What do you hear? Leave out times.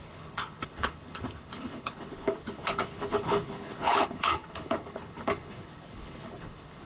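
Scattered clinks, taps and knocks of small metal parts and tools being handled.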